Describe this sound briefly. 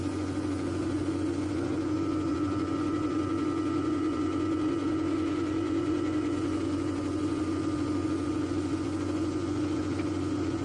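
Panasonic 1/2 PK split air conditioner's outdoor unit running during R22 refrigerant charging: a steady low compressor hum.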